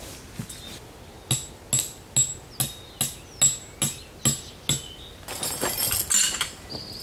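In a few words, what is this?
tent peg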